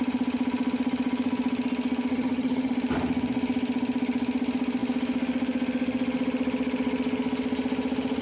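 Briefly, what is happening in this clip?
Elgi 3 HP two-cylinder reciprocating air compressor, belt-driven by its electric motor, running steadily while it pumps the receiver tank up toward 10 kg/cm². It runs smooth and even, with no knock from the crank.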